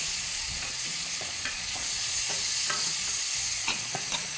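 Halved cherry tomatoes sizzling steadily in olive oil in a stainless steel sauté pan, stirred with a wooden spoon that knocks against the pan a few times.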